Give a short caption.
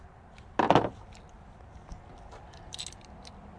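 Small metal clicks and light jingling from a bicycle suspension seat post's clamp hardware and an Allen T-wrench being handled.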